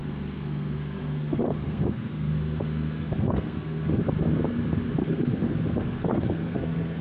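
CrossCountry Voyager diesel multiple unit approaching along the platform, its underfloor diesel engines humming steadily. Irregular clicks and knocks start about a second in and grow more frequent.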